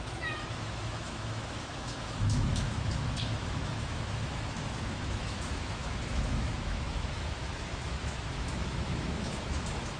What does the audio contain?
Soundscapes > Nature
Thunderstorm From Outdoors On Balcony With Traffic
This was recorded fairly near a main road and airport (and loads of cats so theres a few meows in there)